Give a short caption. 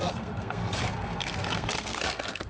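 Large plastic snack bags crinkling as they are handled, in several bursts.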